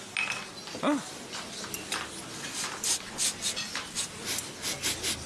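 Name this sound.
sniffing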